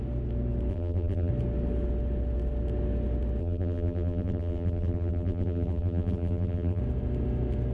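Engine and propeller of a Tétras ultralight aircraft running steadily in cruise flight, heard from inside the cockpit as a constant low drone.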